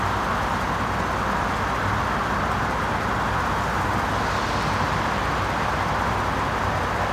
Jasper Hwy, Hardeeville, SC, USA - South Carolina Welcome Center Parking Lot
A recording taken in the parking lot of the South Carolina welcome center/rest stop. The recorder was positioned so that the highway was to the left of the recorder. Some minor processing was done in post.
[Tascam Dr-100mkiii, on-board uni mics]